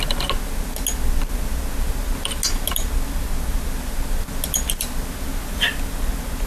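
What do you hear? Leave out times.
Scattered computer mouse button clicks, including right-clicks, over a low steady hum.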